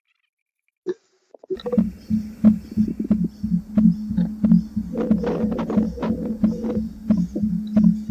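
Pulse-wave generator ('Little Thumpa' thumper) knocking in a buried plastic water line, picked up through an acoustic ground microphone and headset. After a moment of silence, a steady train of low thumps starts about one and a half seconds in, several a second, with sharp clicks over it. This is the thump the locator listens for to trace where the pipe runs.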